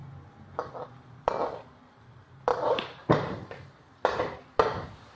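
Metal ladle knocking and scraping against a steel wok as beef is stir-fried, in a series of uneven strokes, each a sharp hit that trails off briefly.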